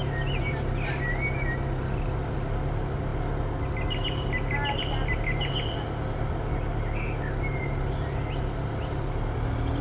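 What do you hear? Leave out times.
A motorcycle engine running with a steady low rumble, while small birds chirp on and off throughout.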